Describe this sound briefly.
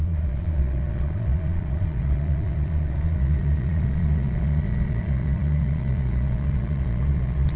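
Car engine running with steady road and tyre rumble, heard from inside the car.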